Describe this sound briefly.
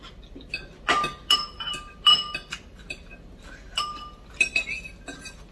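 Metal cutlery clinking against a bowl in irregular, ringing taps.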